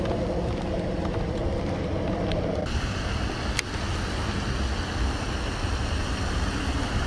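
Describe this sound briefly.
Wind rumbling on the microphone, with a steady high hiss over it.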